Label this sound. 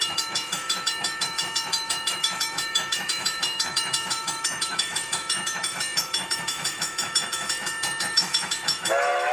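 steam locomotive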